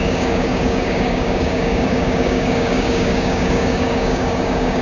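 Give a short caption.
Large crawler crane's diesel engine running steadily while it lowers a heavy load, a humming drone.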